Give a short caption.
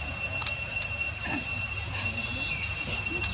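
Insects droning in a steady high-pitched buzz held at two pitches, over a low steady rumble.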